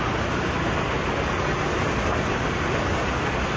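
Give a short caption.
Steady road and wind noise from travelling along a busy city road, with passing traffic.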